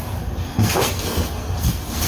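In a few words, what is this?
oil pouring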